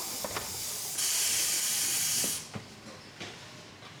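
Compressed air hissing from pneumatic assembly equipment, louder after about a second, then cutting off sharply. A few light knocks of chair parts being handled follow.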